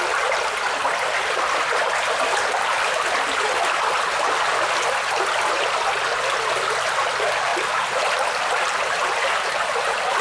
Lithuania, Vyzuonos, outflow from the tube
waters outflow from the tube
23 November 2011, 13:28